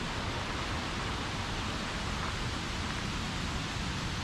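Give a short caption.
Rarumanai River rushing through its rapids and falls: a steady, unbroken rush of white water.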